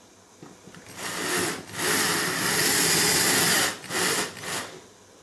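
Cordless drill-driver driving a faceplate screw into a switched socket's box: a short spin, then a steady run of about two seconds, then two brief bursts near the end as the screw is seated.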